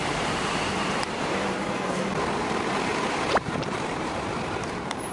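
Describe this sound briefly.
Steady city street traffic noise with background voices, and a car horn tooting.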